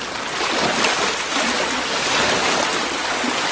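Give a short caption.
Small sea waves washing over a rocky shore and through shallow water: a steady rush of surf that swells and eases.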